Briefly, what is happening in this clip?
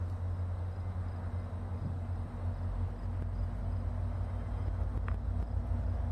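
VIA Rail passenger train's diesel locomotive working as it pulls out and draws closer, a steady low rumble with a faint engine drone.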